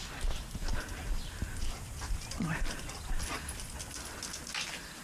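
Footsteps walking on a concrete path, heard as dull thumps about twice a second that stop about three and a half seconds in, with a short voiced sound about two and a half seconds in.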